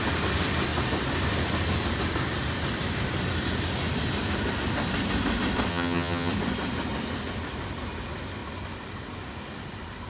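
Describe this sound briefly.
Freight cars of a mixed manifest train (autoracks and boxcars) rolling past at speed: a steady noise of wheels on rail.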